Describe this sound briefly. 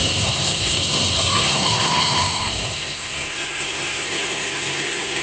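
Power drill with a large core bit boring a round hole through a wall for a pellet stove's flue pipe, running continuously with a steady high whine.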